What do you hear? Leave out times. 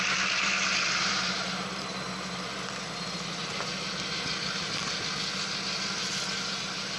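A steady engine hum.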